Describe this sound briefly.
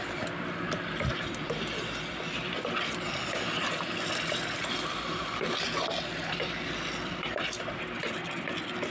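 Chicken pieces sizzling in a metal pot as a wooden spatula stirs them, with sharp clacks whenever the spatula hits the pot.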